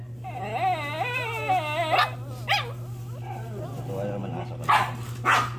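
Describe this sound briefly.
A dog's long, wavering whine.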